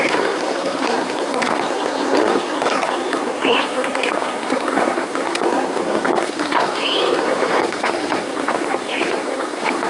Walking on the road to a trailhead with a few other people. Recorded on Zoom H4 with binaural mics attached to my sunglasses.